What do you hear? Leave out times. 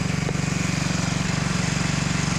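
Racing kart's small engine idling steadily, with an even, rapid pulsing beat.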